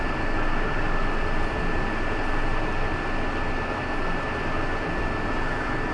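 Hot-air rework station blowing steadily on a circuit board, a constant rush of air with a thin steady whine, as it melts the solder under a capacitor so that it can be lifted off.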